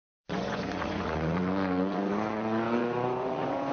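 A Ferrari sports car's engine running, starting about half a second in, its pitch climbing slowly and steadily.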